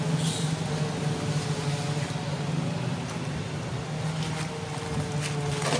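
Steady low motor hum, like a distant engine running, with a few faint clicks about five and a half seconds in.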